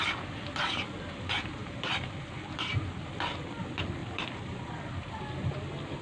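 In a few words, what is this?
spoon stirring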